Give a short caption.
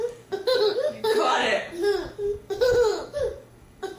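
A toddler laughing hard in repeated bursts, with short pauses between them.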